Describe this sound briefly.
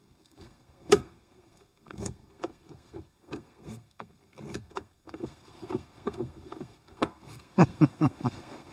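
Handling noise from the camera: cloth rubbing against the microphone, with scattered clicks and knocks.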